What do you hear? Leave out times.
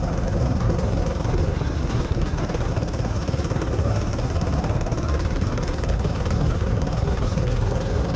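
Rental go-kart engine running hard and steady at racing speed, heard close up from a helmet-mounted camera on the driver, with a constant drone.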